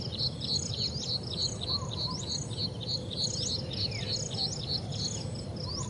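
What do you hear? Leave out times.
Outdoor insect and bird ambience: insects trill in repeated pulsing bursts over a steady high-pitched whine.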